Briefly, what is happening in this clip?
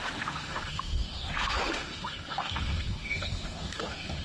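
Shallow pond water splashing in several short bursts.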